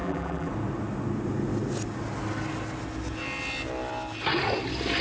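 Horror background score: a low, dark drone with a few faint held tones near the middle, then a sudden loud rushing whoosh hit about four seconds in that carries on to the end.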